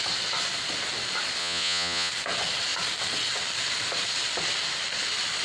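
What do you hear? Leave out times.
Chopped onions sizzling in oil in a nonstick frying pan over a turned-up gas flame, stirred with a wooden spatula that knocks and scrapes against the pan.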